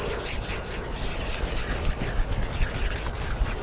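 A gloved hand pressing and spreading wet, thick-batter concrete mix (sand and Portland cement, tinted red) into a plastic form: quiet, irregular wet scraping and squishing.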